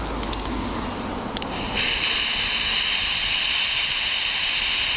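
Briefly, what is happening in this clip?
A CB base station's speaker hisses with an open channel.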